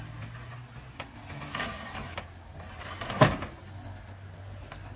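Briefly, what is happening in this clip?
A few sharp wooden knocks and clatters as long wooden battens are picked up and handled.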